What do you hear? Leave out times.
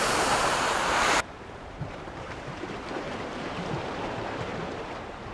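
Lake waves breaking and washing on a rocky shore, a steady rushing noise with wind gusting on the microphone.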